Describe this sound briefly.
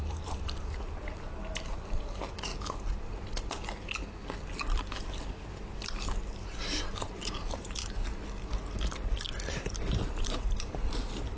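A person chewing and biting food eaten by hand, fried fish in chili sambal with rice, picked up close by a clip-on microphone, with irregular sharp clicks throughout.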